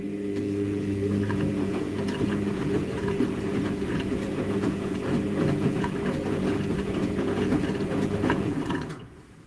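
Front-loading washing machine tumbling a wet wash load: the motor hums steadily under many small clicks and sloshing from the laundry. The sound starts at once and stops about eight and a half seconds in as the drum comes to rest.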